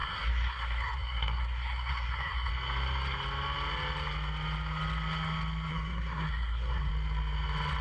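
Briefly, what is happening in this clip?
An open-cockpit track car's engine at speed, its note rising and falling repeatedly as it accelerates and eases off, with heavy wind rush over the open cockpit.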